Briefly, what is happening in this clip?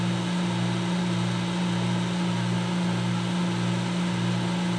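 Cooling fan of a Dahua PoE network video recorder running.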